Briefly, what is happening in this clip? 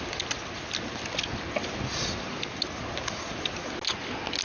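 Close-up eating sounds: scattered lip smacks and small clicks as grilled fish is picked and eaten off the bone.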